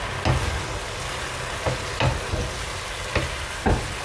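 Sliced leeks, red peppers, onions and aubergine sizzling in oil in a frying pan as a wooden spoon stirs them. The spoon knocks against the pan about five times, sharpest about half a second and about two seconds in.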